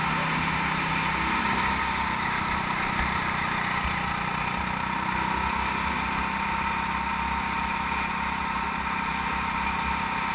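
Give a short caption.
Go-kart engine heard from on board, running steadily at speed.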